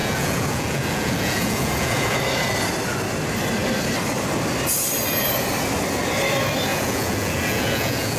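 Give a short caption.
Double-stack intermodal freight train's well cars rolling past at speed: a steady noise of steel wheels on rail with faint high squealing tones from the wheels.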